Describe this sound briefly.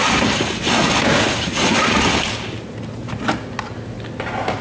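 Plastic salad spinner spinning washed wild chanterelle mushrooms, throwing off the wash water.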